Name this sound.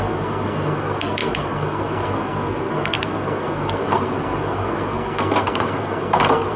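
plastic toys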